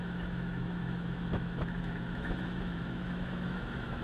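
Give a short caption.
Race truck's engine heard from inside the cockpit at racing speed, its pitch stepping up and down as it accelerates and slows for corners.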